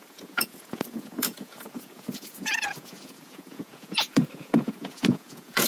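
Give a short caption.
Irregular knocks and clatter of birch firewood logs being lifted and set down on a log sled.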